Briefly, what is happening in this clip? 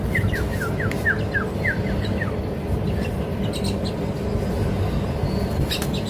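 Young mynas chirping: scattered faint short chirps.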